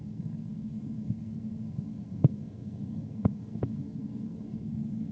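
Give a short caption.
A steady low hum with about ten sharp clicks at irregular intervals.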